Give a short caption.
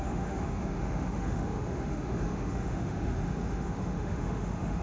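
Semi truck cruising at highway speed, heard inside the cab: a steady drone of diesel engine and tyre noise, with a faint steady whine on top.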